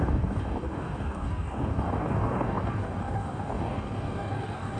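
Wind rumbling on the microphone while following a NAVEE S65 electric kick scooter as it rolls over asphalt. A steady whine joins about halfway through, which fits the scooter's hub motor under way.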